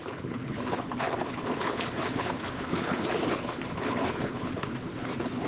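Once-fried pork belly pieces (gratons) sizzling and crackling in hot oil in a cast-iron pot. They have just been dropped in for the final, hotter fry that makes them pop. The crackle builds over the first second, then holds as a dense, steady sizzle.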